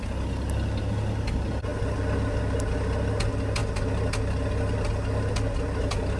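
Ford 300 (4.9 L) straight-six in a 1974 F-250 idling through its exhaust, heard at the tailpipe: a steady low rumble with sharp ticks scattered irregularly through it. The engine is freshly running on a newly fitted carburetor, not yet warmed up, with the idle set a little low.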